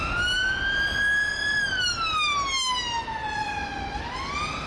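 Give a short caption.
Police car siren on a Metropolitan Police BMW 530d sounding a slow wail, rising and falling over engine and traffic noise.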